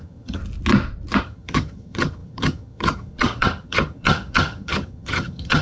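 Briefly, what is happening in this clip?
Kitchen knife slicing a green onion on a plastic cutting board.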